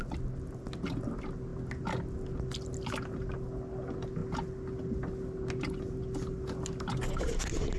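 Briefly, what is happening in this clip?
A small motor on a fishing kayak runs with a steady hum.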